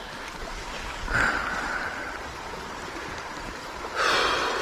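River water flowing steadily, with two brief swells of louder rushing noise, one about a second in and a stronger one near the end.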